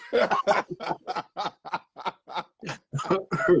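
Men laughing, a run of short breathy laugh pulses, about four a second.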